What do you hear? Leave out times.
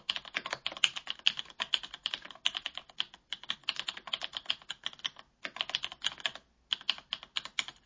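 Fast typing on an AL.BOK mechanical keyboard fitted with stock SP-Star Meteor White 57g linear switches, an aluminium plate and GMK keycaps: a rapid run of keystroke clacks broken by a few brief pauses.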